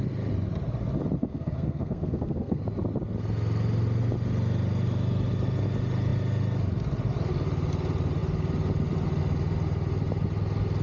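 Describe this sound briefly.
Honda Rebel 500's parallel-twin engine running as the motorcycle is ridden, heard from on the bike, its pitch dropping and rising several times with the throttle.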